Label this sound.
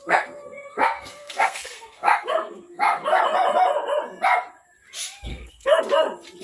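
dog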